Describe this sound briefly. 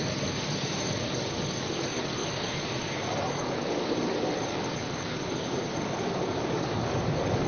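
Automatic car wash heard from inside the car: water jets spraying and pelting the windshield and body as a steady, loud rushing hiss over a low rumble.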